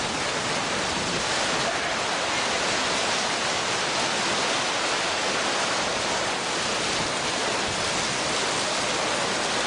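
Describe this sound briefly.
Torrential rain in a thunderstorm, a loud, dense, steady hiss of rain pouring down.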